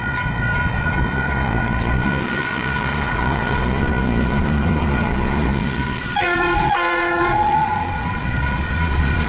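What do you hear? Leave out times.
Level-crossing warning bells ring steadily while a diesel-hauled train approaches.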